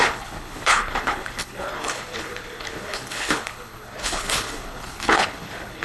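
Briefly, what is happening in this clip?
Foil trading-card packs being taken out of a cardboard hobby box and stacked on a table: crinkling and rustling with a few sharp taps.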